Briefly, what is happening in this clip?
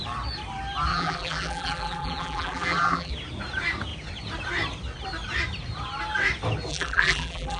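A farmyard flock of free-range chickens clucking and calling without a break: many short, overlapping calls.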